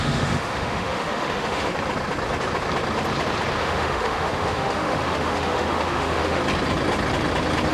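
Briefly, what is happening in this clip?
Diesel engines of classic Scania trucks running as they drive slowly past.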